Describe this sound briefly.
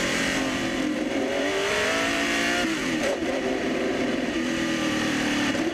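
1972 Tecno PA123/3 Formula 1 car's 3-litre flat-12 engine heard on board, under load and rising and dropping in revs again and again as the car accelerates and lifts around the circuit.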